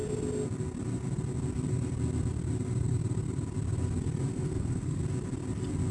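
Steady low rumble of background noise with no clear rhythm or change, with a brief steady tone in the first half-second.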